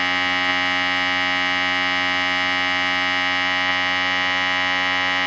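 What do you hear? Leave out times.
Electric hair clippers running with a steady, unchanging buzz.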